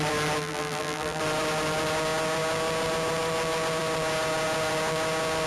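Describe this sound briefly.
Motors and propellers of a radio-controlled model Heinkel He 219 in flight, heard from a camera mounted on its fuselage: a steady whine whose pitch drifts slightly up and down.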